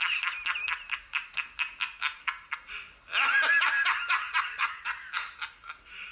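High-pitched cackling laughter in rapid pulses, about seven a second, then a second, fuller burst of laughing about three and a half seconds in that trails off in smaller and smaller bursts.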